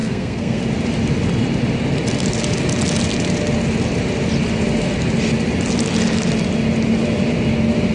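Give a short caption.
A steady low mechanical hum over an even rumble, with a few faint short high sounds now and then.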